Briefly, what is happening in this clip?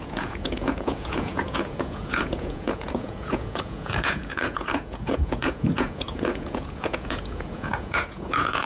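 Chalk being bitten and chewed right at the microphone: a dense, irregular run of sharp crunches as pieces of dry chalk snap and grind between the teeth.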